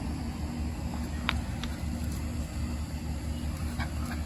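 Two puppies, an English Cocker Spaniel and an Australian Shepherd, play-wrestling: a few light clicks over a steady low rumble, with a short high puppy yelp right at the end.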